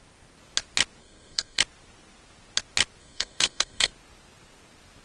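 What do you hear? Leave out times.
Computer mouse buttons clicking, in single clicks and quick pairs at irregular intervals.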